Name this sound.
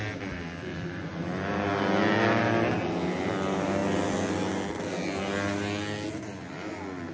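motorcycle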